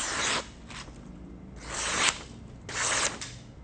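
Freshly sharpened kitchen knife slicing down through a sheet of paper held in the air, four slicing strokes about a second apart, each a short papery hiss. The clean cuts show a razor-sharp edge.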